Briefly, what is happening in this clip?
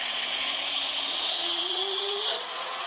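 Makita 9566CV variable-speed angle grinder running with no load.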